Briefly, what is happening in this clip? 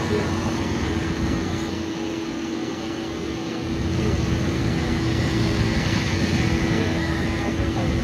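Cars driving past on a street over a steady low hum.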